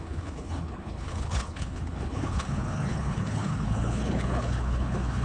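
A few knocks and rubbing from handling on the boat, then a boat's engine running steadily from about four seconds in.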